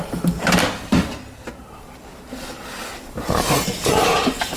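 Air fryer basket drawer being pulled open: a couple of sharp clunks about a second in, then the basket scraping as it slides out near the end.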